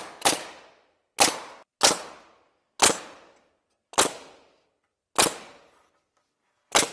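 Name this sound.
impact driver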